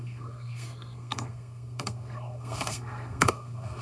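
A few scattered computer keyboard key clicks, the loudest shortly before the end, over a low steady hum.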